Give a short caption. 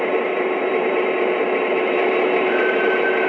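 Lionel O-gauge model diesel locomotive running on track, its onboard sound system playing a steady diesel engine drone through a small speaker, mixed with wheel and track rumble.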